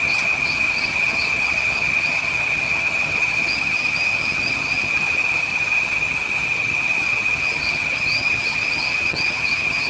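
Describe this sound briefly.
Night-time insect chorus: one steady, high-pitched drone with rapid, rhythmic chirping trills above it, typical of crickets.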